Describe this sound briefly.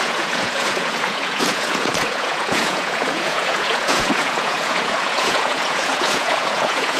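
Steady rush of running water with scattered sharp clicks.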